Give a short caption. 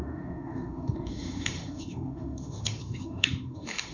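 Small clicks and crinkles of a coiled USB Type-C charging cable being handled and unwrapped by hand.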